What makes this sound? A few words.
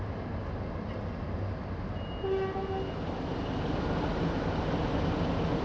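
diesel train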